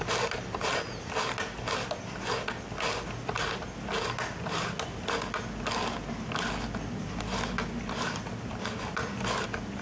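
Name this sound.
camera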